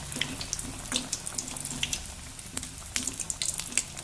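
Gram-flour-battered brinjal fritters (badanekayi bajji) deep-frying in hot oil: a steady sizzle with many quick, irregular crackling pops.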